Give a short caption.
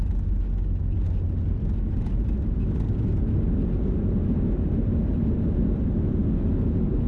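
Cabin noise of a Boeing 737-800 at touchdown and on the landing rollout.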